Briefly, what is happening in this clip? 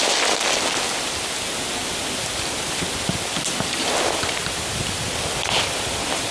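Rustling of twigs and leaves as wild persimmon branches are handled and pulled down for picking.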